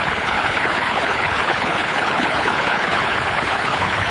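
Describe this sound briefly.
Continuous splashing and churning of water from a dense mass of catfish thrashing at the surface as they feed, with a few brief low thuds along the way.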